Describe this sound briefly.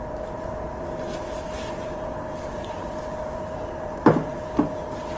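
Steady background hum with faint paper rustling.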